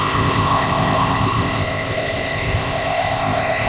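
Two inline duct blower fans running steadily, a broad whir over a low motor hum, cooling a car audio amplifier that is hot from hard playing.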